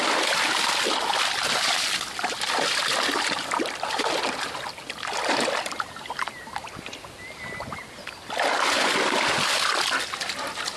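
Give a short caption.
A dog wading and splashing through shallow lake water, in uneven rushes of sloshing.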